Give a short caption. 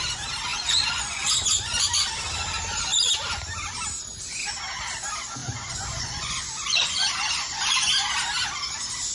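A flock of rainbow lorikeets screeching and chattering over one another in continuous high-pitched calls.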